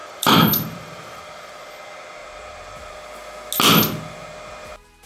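Two loud, sharp bangs about three seconds apart, each trailing off in a short rush: HHO gas from a water-electrolysis cell igniting in a small homemade rocket engine. A low steady hum lies underneath.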